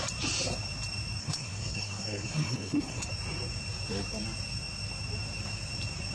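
An insect, likely a cricket, trilling steadily on one high pitch, with a few faint short vocal sounds and a couple of light clicks.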